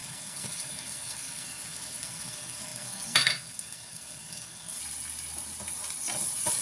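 Oil sizzling steadily in a nonstick frying pan as rounds of egg tofu shallow-fry, with a wooden spatula moving in the pan. A short, sharp knock about three seconds in is the loudest sound. From about five seconds in, whole garlic cloves sizzle in the oil.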